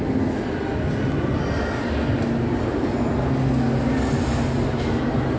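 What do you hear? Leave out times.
Steady rumbling din with faint low humming tones that drift up and down in pitch.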